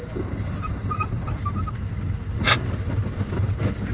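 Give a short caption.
223 series 2000 subseries electric train pulling away and running, heard from the cab.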